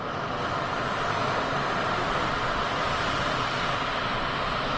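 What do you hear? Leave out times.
Jet engine noise from an Airbus A340-300's four CFM56 turbofans, a steady, even rush that holds at one level throughout.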